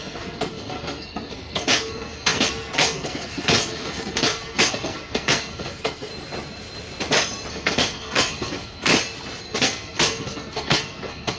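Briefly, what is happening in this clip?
Indian Railways ICF passenger coaches rolling past, their wheels clicking sharply over rail joints in groups over a steady rumble.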